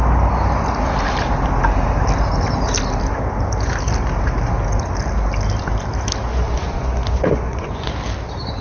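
Water pouring from a plastic jug into a glass vase in a steady stream, filling it to the brim. A single sharp knock about seven and a half seconds in.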